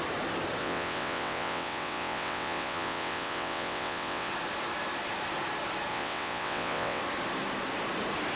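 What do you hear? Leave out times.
Sawmill headrig machinery running steadily as a saw cuts through a log, a dense, continuous mechanical whir.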